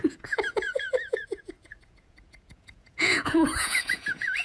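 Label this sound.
dog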